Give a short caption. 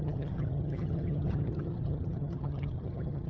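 Steady wind rushing over the microphone and choppy sea water sloshing close by, with a constant low rumble underneath.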